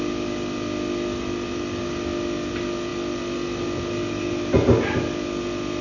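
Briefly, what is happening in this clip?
Home espresso machine running with a steady hum while it brews.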